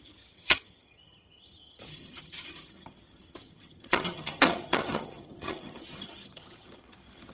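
Black stovepipe elbow being worked onto a stainless steel chimney pipe: metal scraping and clanking, with a single sharp knock about half a second in and busier scraping and clicking from about three and a half seconds in.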